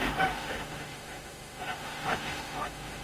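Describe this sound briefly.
Large football stadium crowd cheering and singing after a goal.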